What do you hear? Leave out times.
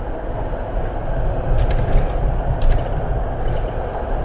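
Car driving slowly on a gravel road, heard from inside the cabin: a steady low rumble of the tyres and engine.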